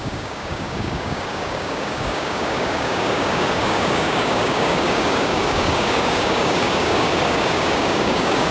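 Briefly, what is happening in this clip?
Steady rushing roar of mountain waterfalls pouring over rock, with wind buffeting the microphone.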